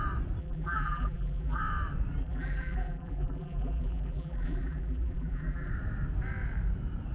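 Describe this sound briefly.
Crows cawing over and over in long runs of short calls, over a steady low rumble.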